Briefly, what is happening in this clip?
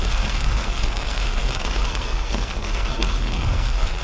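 Rain hitting a 2010 Toyota Camry's windshield and roof, heard from inside the cabin while it drives on wet road. Beneath it runs a steady low rumble of road and tyre noise.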